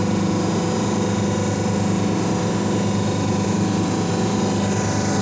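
Hydraulic paper plate making machine's electric motor and pump running, a steady mechanical hum with a fine rapid pulse.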